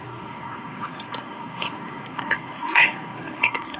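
Mouth sounds of biting and chewing a soft, sticky pandan mochi: scattered small clicks, with one sharp louder click about three seconds in and a few more near the end.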